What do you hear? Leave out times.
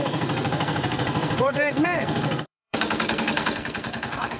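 Small river boat's engine running under way, a fast, even knocking beat that holds steady.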